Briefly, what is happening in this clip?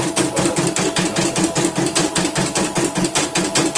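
Computerised embroidery machine stitching a design, its needle mechanism running in a rapid, steady rhythm of stitches. It is a test run after the machine was serviced for a rough, grinding rotation.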